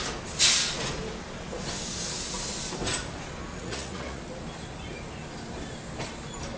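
Indian express train just pulling out of the station: a steady low rumble of the coaches running on the rails, with a brief sharp hiss about half a second in and a few knocks.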